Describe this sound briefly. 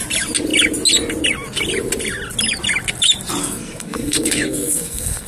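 Cockatiels chattering: many quick, short high chirps and clicks.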